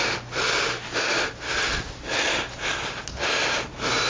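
Heavy, fast breathing close to the microphone, about two breaths a second: a boxer winded after a round of pad work.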